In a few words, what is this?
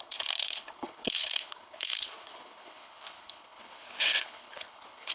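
ratchet wrench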